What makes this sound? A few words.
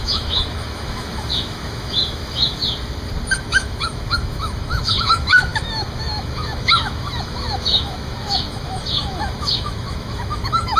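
puppy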